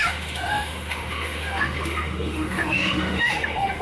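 Children's voices, chatter and a few high-pitched shouts from kids playing on an inflatable slide, over a steady low hum.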